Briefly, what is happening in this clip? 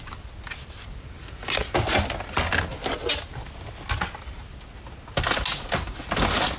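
Craft paper being handled on a scoring board: irregular rustles, scrapes and light taps.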